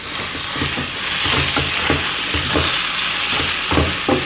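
Chicken pieces in thick masala stir-fried with a spatula in a non-stick pan: a steady sizzle of frying, with irregular knocks and scrapes of the spatula against the pan several times a second.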